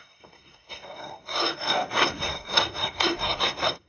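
Short back-and-forth scraping strokes of a hand tool on steel angle iron, about three a second, starting about one and a half seconds in, with the steel ringing.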